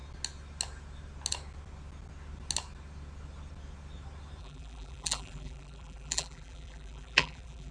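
Computer mouse button clicks, about eight spaced irregularly, several coming as quick pairs, with the loudest near the end, over a steady low hum.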